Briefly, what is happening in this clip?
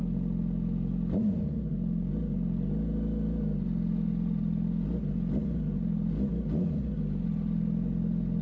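2005 Yamaha YZF-R1's inline-four with straight-pipe exhaust idling steadily, loud.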